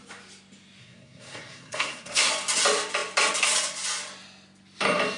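Copper refrigerant tubing of a hand-bent evaporator coil clinking and clattering against itself and the steel lever tube bender as the coil is handled and set in place. The clatter starts about one and a half seconds in, stops briefly, and starts again near the end.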